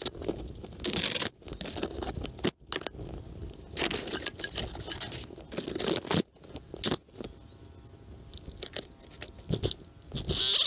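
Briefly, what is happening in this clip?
Tree climber moving among branches: irregular bursts of branches scraping and rustling close by, with climbing hardware jangling and clicking.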